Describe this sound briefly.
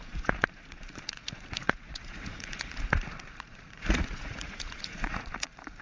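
Downhill mountain bike running fast down a rough dirt and gravel trail: tyres rolling over the ground under a steady rush of noise, with frequent sharp clicks, knocks and rattles from the bike over bumps.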